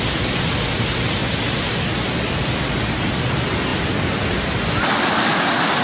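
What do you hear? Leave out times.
Muddy floodwater rushing in a steady torrent.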